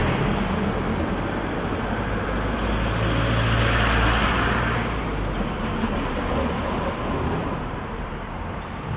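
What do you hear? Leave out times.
Road traffic.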